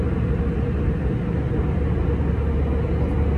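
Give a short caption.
Steady low rumble of a vehicle in motion, heard from inside.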